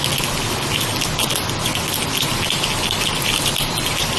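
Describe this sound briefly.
A Eurasian red squirrel gnawing and chewing a walnut piece held in its paws: a faint, quick run of tiny crunching clicks.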